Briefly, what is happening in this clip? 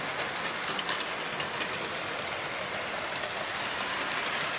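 Model railway locomotives and carriages running on the layout's track.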